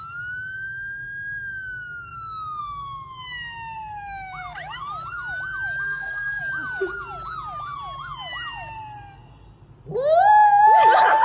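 A siren sound: a long rising and slowly falling wail, then a second wail overlaid with a fast, regular warble. About nine and a half seconds in, a small white fluffy dog howls along loudly, rising and then holding its pitch.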